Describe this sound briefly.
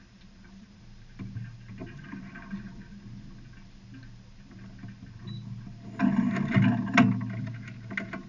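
Water washing along a sailboat's hull.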